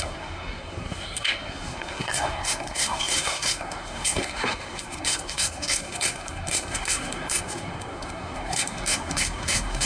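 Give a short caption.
Kitchen knife chopping vegetables on a cutting board: scattered knocks and scrapes.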